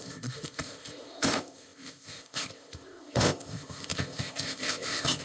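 Meat cleaver cutting raw chicken on a bamboo cutting board: a few sharp wooden chops about two seconds apart, with lighter knocks and scraping of the blade between them.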